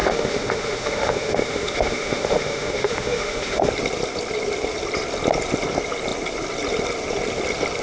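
Underwater pool ambience: a steady hiss and hum with scattered sharp clicks and pops, two of them much louder than the rest near the middle.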